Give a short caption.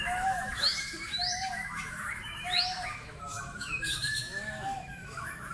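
Several caged white-rumped shamas singing at once in competition: overlapping loud whistled phrases, quick rising sweeps and chirps that follow one another without a break.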